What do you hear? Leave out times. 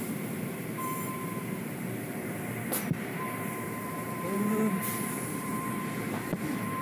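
Automatic car wash machinery running.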